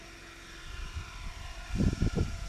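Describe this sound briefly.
Radio-controlled aerobatic model helicopter lifting off and climbing, its rotor and drive making a steady multi-toned whine.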